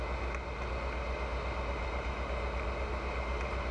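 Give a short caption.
Pipistrel Virus light aircraft's four-cylinder Rotax 912 engine and propeller droning steadily, with a strong low hum and a hiss of airflow.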